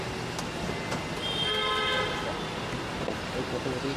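Street noise with a car horn sounding once for about a second near the middle, and a few sharp clicks, the loudest about three seconds in.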